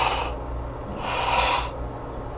Sound effects > Objects / House appliances
CMPTKey-Blue Snowball Microphone Logitech M185 Mouse, Sliding Nicholas Judy TDC
A Logitech M185 computer mouse sliding.
logitech-m185, computer, foley, logitech, Blue-Snowball, Blue-brand, mouse, slide